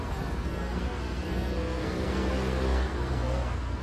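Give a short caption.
Traffic on a wet city boulevard: cars and trams passing with a steady low rumble and the hiss of tyres on wet asphalt.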